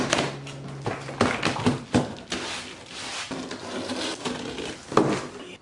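Cardboard boxes being handled and opened on a concrete floor: scattered knocks and thumps, scraping and rustling of cardboard, and strapping being cut.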